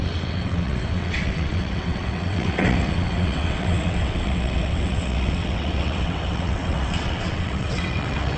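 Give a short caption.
Steady roar of city traffic heard from high above the streets.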